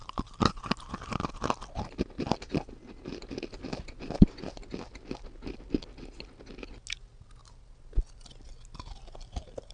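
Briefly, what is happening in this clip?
Close-miked crunching and chewing of hard white Hyderabadi khadi clay.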